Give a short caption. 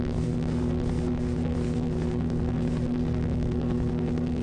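Experimental drone from an electric guitar run through effects pedals.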